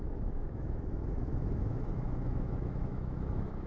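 Motorcycle engine running steadily at cruising speed, heard from the moving bike, mixed with rushing wind and road noise.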